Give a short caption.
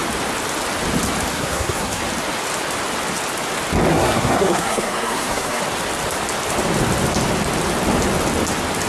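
Steady rain falling.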